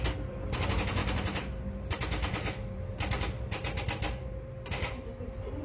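Power-driven hammering on steel, about ten sharp metal blows a second in short bursts, with a pause between bursts, as a bent steel rod is shaped into a tie-down ring in a vise. The blows stop about five seconds in.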